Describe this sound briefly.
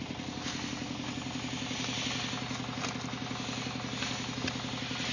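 Stihl 070 two-stroke chainsaw idling steadily with its chain stopped, an even low engine note.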